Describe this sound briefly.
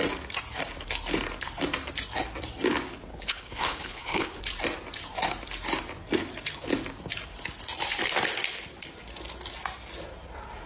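Hard, frosty ice being bitten and chewed close to the microphone: dense, irregular crunching and crackling.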